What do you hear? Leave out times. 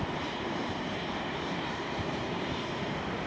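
Airbus A320-233's twin IAE V2500 turbofan engines running through the landing roll just after touchdown: a loud, steady jet rush with a steady whine of several tones on top.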